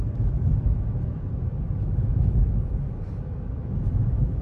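Steady low rumble of road and tyre noise inside the cabin of a Rivian R1T electric pickup driving at about 44 mph.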